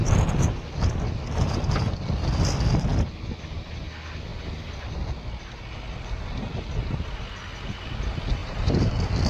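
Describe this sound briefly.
Steady engine and road rumble heard from inside a vehicle driving behind an army truck convoy.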